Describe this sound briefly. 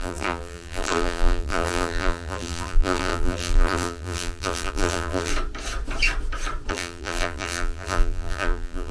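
Irregular rubbing, scraping and small clicks of hands working a small wall lamp fixture loose.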